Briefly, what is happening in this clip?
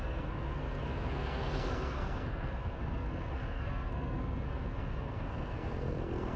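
Wind rushing over a handlebar-mounted action camera on a moving road bike, a loud steady rush, with several motor vehicles passing by, each rising and falling in pitch.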